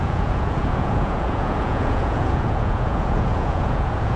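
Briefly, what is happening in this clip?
Car driving steadily along a road: constant engine and tyre noise.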